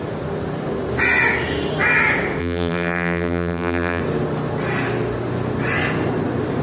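A bird calling repeatedly in short harsh calls about once a second. The two calls near one and a half seconds in are the loudest, and the later ones grow fainter.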